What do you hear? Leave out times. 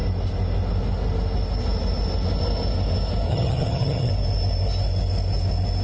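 Diesel-hauled passenger train arriving on the next track and rolling past close by: a steady low rumble that grows louder as the locomotive draws alongside and the coaches pass.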